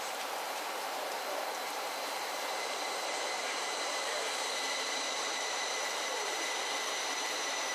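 Class 333 electric multiple unit running into the platform: steady rumble of wheels on rail under a set of high steady whines from its electric traction equipment, which grow stronger partway through as the train draws alongside.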